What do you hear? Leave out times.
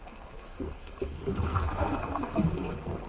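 Scuba diver breathing underwater through a regulator.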